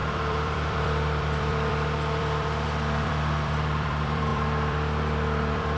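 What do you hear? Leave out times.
John Deere 310G backhoe loader's four-cylinder diesel engine running steadily as the machine drives, with a steady whine above the engine note.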